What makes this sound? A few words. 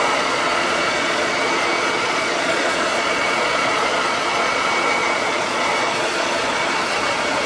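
hot-air dryer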